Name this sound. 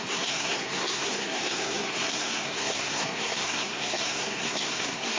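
bag making machine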